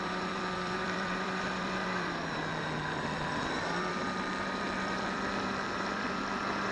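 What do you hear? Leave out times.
Bixler v1.1 RC plane's electric motor and pusher propeller running at a steady pitched drone, heard from the onboard camera with rushing airflow.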